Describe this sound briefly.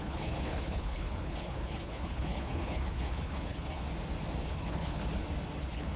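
Scania L94UB single-deck bus heard from inside the saloon under way.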